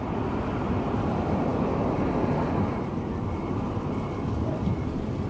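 Steady rushing outdoor ambient noise with no speech, swelling a little in the middle.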